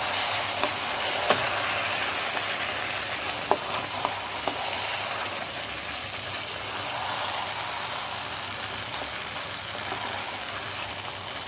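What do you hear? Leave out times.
Nendran banana pieces cooking in ghee and melted jaggery in a pan, with a steady sizzle as a wooden spatula stirs them. Now and then there is a sharp tap of the spatula on the pan.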